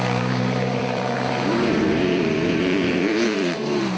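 Motorcycle engine running at a steady idle, then revved up and down repeatedly from about halfway.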